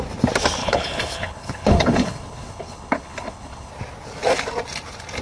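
Handling noises: scattered light clicks and taps as things are picked up and moved, with one louder knock about two seconds in.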